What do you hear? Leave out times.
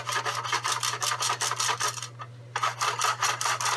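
Glass plating beads rattling and rolling inside Petri dishes as the agar plates are shaken back and forth to spread the cells.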